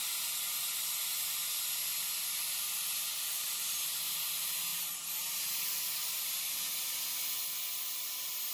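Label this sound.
circular saw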